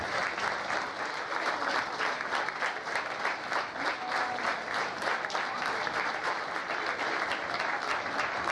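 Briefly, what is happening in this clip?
Football crowd and match officials applauding, with many hands clapping in a dense, steady round of applause that does not let up.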